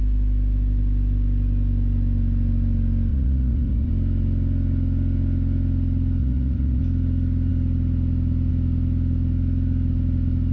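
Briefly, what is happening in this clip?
A 2012–2015 Honda Civic Si's 2.4-litre four-cylinder engine heard through a K-Tuned 3-inch cat-back exhaust while driving: a steady low exhaust drone at cruise.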